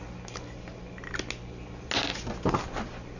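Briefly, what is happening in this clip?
Small paper cards handled and shuffled on a desk: a few light ticks.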